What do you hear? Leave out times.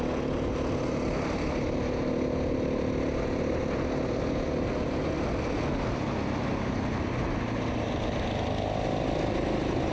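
Off-road enduro motorcycle engine running under way, heard from on the moving bike.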